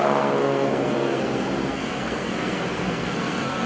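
Radial engines and propellers of SNJ/T-6 Texan aircraft passing by: a droning tone that drops in pitch over the first second or so as the aircraft go past, then fades into a steady rushing noise.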